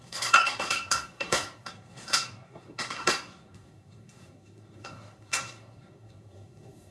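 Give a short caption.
Dishes and cutlery clinking and clattering in a kitchen sink as they are washed by hand.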